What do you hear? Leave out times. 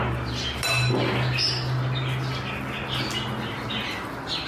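Masala paste being spread and rubbed onto fish steaks on a ceramic plate.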